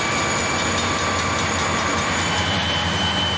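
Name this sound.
train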